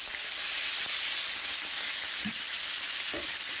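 Water poured into a hot oiled skillet of pan-roasted potato wedges, hitting the oil and sizzling steadily and loudly. This is the splash of water that steams the potatoes through.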